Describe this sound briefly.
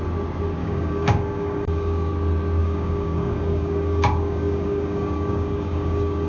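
Detachable gondola lift's top station running: a steady mechanical hum and whine from the station machinery as cabins move through.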